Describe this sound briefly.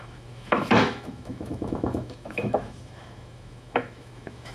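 A few light knocks of a board being positioned on a saw table.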